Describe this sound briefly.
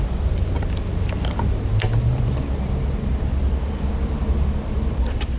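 Fishing tackle being handled on a boat over a low steady hum.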